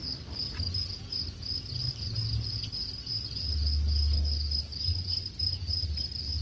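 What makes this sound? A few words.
cricket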